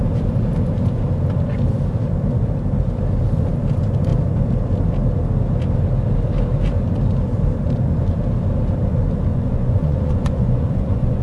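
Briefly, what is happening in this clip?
Heard from inside the cabin, a car sits quietly with a few scattered clicks.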